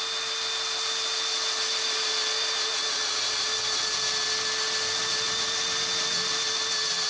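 Makita-replica cordless 18 V drill in its low-speed gear, boring a 26 mm wood auger bit into a block of wood. The motor whine holds one steady pitch under load, with the sound of the bit cutting; the drill keeps its speed and does not stall.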